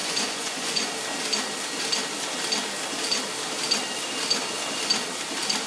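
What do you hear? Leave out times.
Roland 200 sheet-fed offset printing press running and printing.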